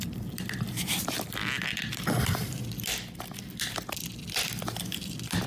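Flathead screwdriver prying and scraping at the plastic housing and tightly packed circuit board of a shock-collar receiver, with irregular small cracks and clicks as the parts are levered loose.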